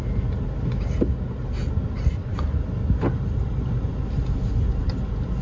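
Car engine running as the car rolls slowly, heard from inside the cabin as a steady low rumble, with a few faint ticks.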